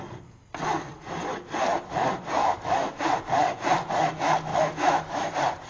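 Back saw cutting across a wooden block in a plastic miter box: one stroke, then after a short pause a steady run of quick strokes, about three a second, that stops about five and a half seconds in. The saw is cutting a kerf down toward a 3/16-inch depth line, the wall of a groove.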